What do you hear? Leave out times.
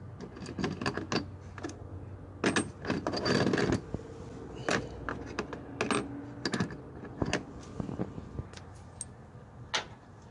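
Bolts, brackets and hand tools clinking and clattering against metal in irregular bursts, with sharp single clicks, as the engine mount hardware is handled and fitted back in place.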